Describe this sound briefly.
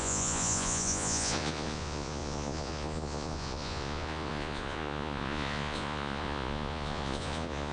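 Electric go-kart running at speed: a steady rumble of motor and tyres on the track.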